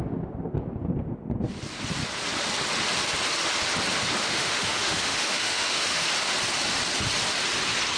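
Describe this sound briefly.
A low rumble like thunder.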